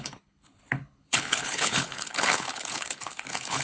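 Clear plastic polybags of LEGO parts crinkling as they are handled and pulled open: a few short rustles, then continuous crinkling from about a second in.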